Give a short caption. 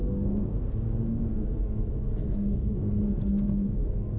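2002 Audi TT's turbocharged 1.8-litre four-cylinder, heard from inside the cabin through a non-resonated Milltek cat-back exhaust, rising and falling in pitch over and over as the car accelerates hard and slows for the cones, with short stretches held at high revs.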